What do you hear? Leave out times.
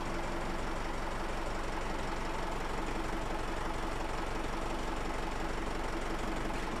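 Deutz Intrac 2003 tractor's engine running steadily with the front PTO turning, the PTO drive now almost inaudible.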